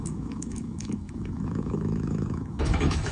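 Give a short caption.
A newborn kitten purring steadily.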